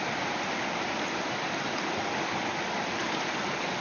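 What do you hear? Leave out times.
Shallow rocky creek rushing steadily over stones and small rapids.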